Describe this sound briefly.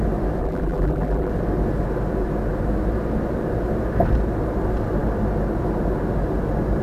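Steady road and tyre noise heard inside a car's cabin cruising at constant expressway speed, with three brief thumps.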